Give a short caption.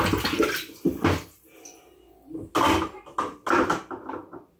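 Dishwater splashing and sloshing in a stainless-steel kitchen sink as dishes are washed by hand, in about five short bursts with quiet gaps between them.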